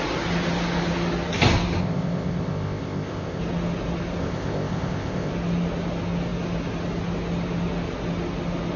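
Kawasaki R211A subway train standing at the station, giving a steady electrical hum over a bed of noise. One sharp click comes about one and a half seconds in.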